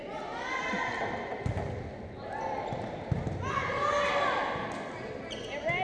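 Volleyball rally in a large gym: the ball is struck with dull thumps, twice in the middle of the stretch, amid shouting voices of players and spectators.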